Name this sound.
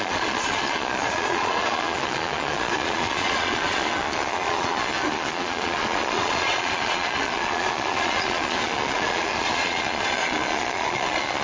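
passenger train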